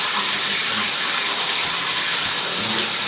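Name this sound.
water tap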